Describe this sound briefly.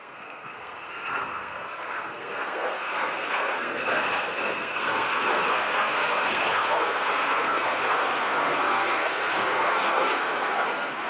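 Jet noise from an F-35B Lightning II flying slowly in STOVL mode with its lift-fan door open.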